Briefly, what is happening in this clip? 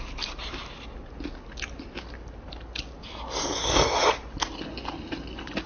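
Close-miked eating of kimchi and ramyun noodles: wet chewing with many small mouth clicks.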